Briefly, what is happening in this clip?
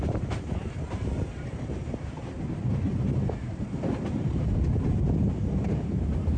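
Passenger train running along the track, heard from inside the carriage by an open window.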